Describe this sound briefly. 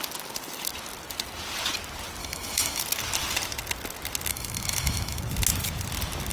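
Small twig fire crackling in a Solo Stove wood-burning camp stove, with scattered small ticks and three sharp snaps.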